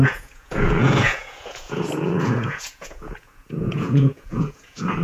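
Two small dogs play-growling as they wrestle, a string of short growls roughly one a second.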